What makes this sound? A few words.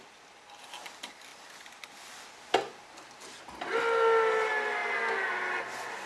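badminton string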